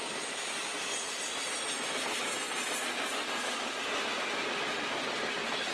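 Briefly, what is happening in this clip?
A train passing close by.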